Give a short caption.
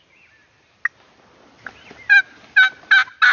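Turkey yelping.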